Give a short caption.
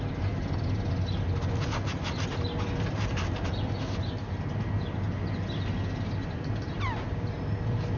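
Paintbrush scratching and dabbing on wet watercolour paper in short scratchy bursts, over a low steady hum.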